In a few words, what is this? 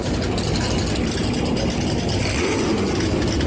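race car engine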